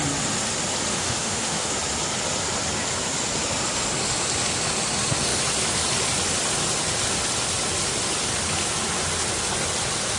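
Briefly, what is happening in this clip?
Small waterfall splashing steadily onto rocks and into a pool.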